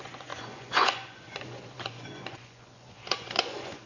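A handful of sharp metallic clicks and clinks, some with a brief ring, the loudest about a second in, as a steel extension shaft is twisted and seated onto an angle grinder's spindle by hand.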